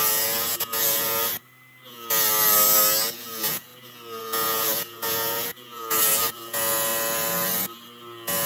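Electric motor spinning a small wire wheel while a steel compass leg is held against it to clean it. The motor buzzes and hums, and its pitch sags and recovers again and again, with a hiss from the wire bristles and short quieter gaps as the work is moved.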